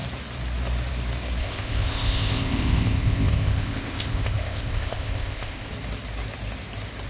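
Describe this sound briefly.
Steady rain falling, with scattered drops ticking on a surface.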